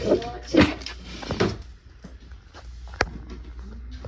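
Things being handled in a cupboard: a few short bumps and rustles in the first two seconds, then a single sharp click about three seconds in.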